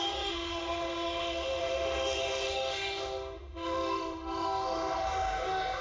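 Union Pacific freight locomotive's multi-note air horn blowing a chord for the grade crossing as the train approaches, held long with two brief breaks about three and four seconds in. A steady low rumble sits underneath.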